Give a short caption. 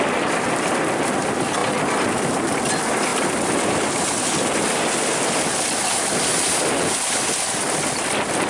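Wind buffeting the microphone over a wheeled tractor's engine running as it hauls its dump trailer.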